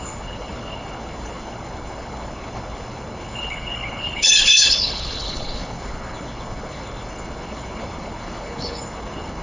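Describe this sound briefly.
Dawn chorus of several songbirds calling and singing: short chirps and whistled phrases come again and again.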